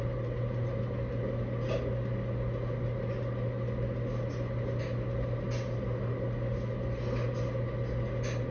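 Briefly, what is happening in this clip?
Steady low mechanical hum with a constant hiss, unchanging throughout, with a few faint clicks scattered through it.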